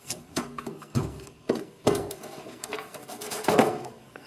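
Sheet-metal front cover of a solar grid-tie inverter being handled and swung open: a string of knocks and clunks, some ringing briefly, the loudest about two and three and a half seconds in.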